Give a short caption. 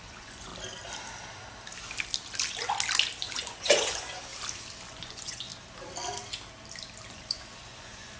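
Bathwater sloshing and dripping as a person in a filled bathtub shifts about, with a few louder splashes.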